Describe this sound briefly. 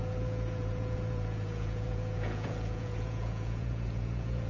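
Excavator diesel engine running steadily, with a thin steady whine above the engine note and a few sharp knocks.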